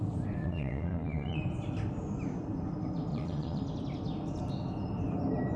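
Small birds chirping and whistling in short separate notes and a quick trill, over a steady low rumble that is the loudest sound throughout.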